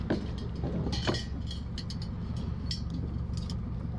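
An engine running steadily with a low hum, with a few light clinks and ticks over it, the sharpest around a second in.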